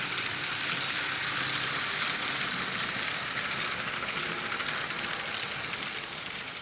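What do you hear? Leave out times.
Vintage Märklin H0 model trains running on stamped-metal M-track: a steady metallic rattle and rumble of wheels on the tinplate rails.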